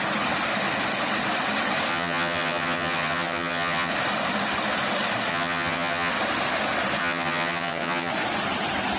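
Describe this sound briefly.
Stream water rushing over rocks in a small cascade: a steady, even hiss of running water.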